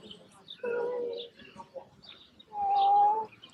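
A young puppy whimpering: two short, steady high-pitched whines, about a second in and about three seconds in, the second louder.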